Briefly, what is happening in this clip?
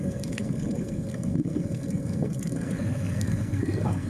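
Underwater noise picked up through a camera housing: a steady low rumble with scattered clicks and crackles and a faint steady whine, growing louder late on.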